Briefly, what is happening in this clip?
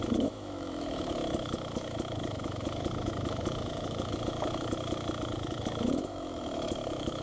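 2019 Beta Xtrainer two-stroke dirt bike engine running under way, its note rising and falling with the throttle.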